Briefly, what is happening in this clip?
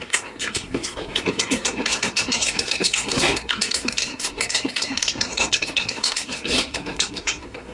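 Close-miked eating sounds: noodles being slurped and chewed, a fast, irregular run of wet clicks and smacks.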